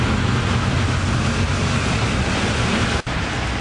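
Steady, loud rushing noise of rain and wind on the camera microphone, with a deep rumble underneath; it breaks off for an instant about three seconds in.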